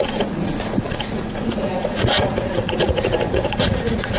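A cat chewing and tearing at a shredded cardboard toilet paper tube: a scatter of small crackles and rips, with a louder crunch about two seconds in and another near the end.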